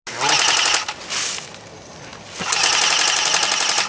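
Airsoft rifle firing on full auto in two bursts of rapid, evenly spaced shots, about fifteen a second: a short burst about half a second in and a longer one of over a second near the end.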